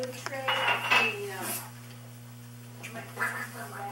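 A few light clicks, then a louder clatter of clinks about a second in that includes a short ringing clink. A steady low hum runs underneath, and brief voices come in near the end.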